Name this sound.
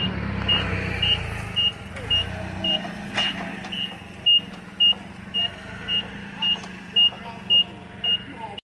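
forklift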